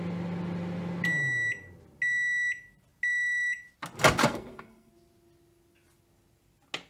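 Microwave oven running with a steady hum that winds down as the cycle ends, followed by three even beeps about a second apart. Then the door pops open with a clunk, and there are a couple of faint clicks near the end.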